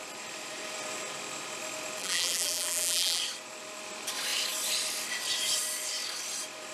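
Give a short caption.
Belt sander starting up and running, with a metal piece pressed against the belt in several bursts of grinding to deburr its freshly cut edges.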